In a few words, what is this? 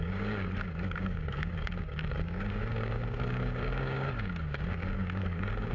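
ATV engine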